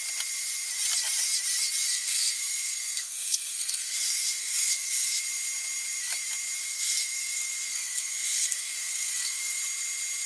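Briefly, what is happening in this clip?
Hydraulic system of a radio-controlled model excavator with a scrap grapple running: a steady high whine with scattered clicks.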